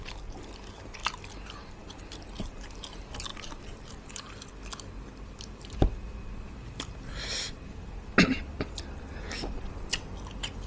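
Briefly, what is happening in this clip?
A person chewing fried fish eaten by hand, sucking and picking the meat off the bones, with lip-smacking: a steady run of small, sharp mouth clicks.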